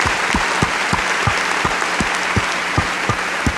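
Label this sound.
audience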